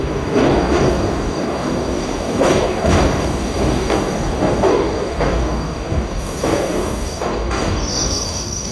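New York City subway train running on the rails, its wheels knocking over rail joints again and again, then a thin, high wheel squeal in the last couple of seconds as the loudness eases.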